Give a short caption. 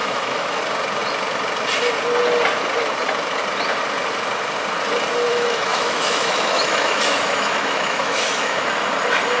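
A Van Hool coach drives close past with a loud hissing rush of engine and tyre noise.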